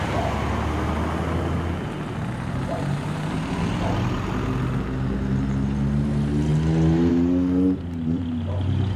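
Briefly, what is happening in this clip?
Decorated trucks driving past one after another, their engines running with tyre and road noise.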